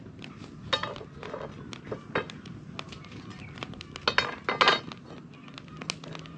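Metal bars clinking and clanking against each other and the concrete blocks as they are laid across a wood fire, with several sharp metallic strikes that ring briefly, the loudest a cluster about four and a half seconds in. The wood fire crackles lightly underneath.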